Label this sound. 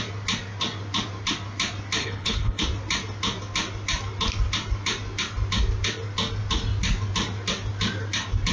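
ticking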